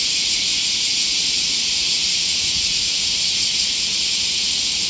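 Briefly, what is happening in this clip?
Dense insect chorus: a steady, high, hissing buzz that holds level throughout, with faint low hums underneath.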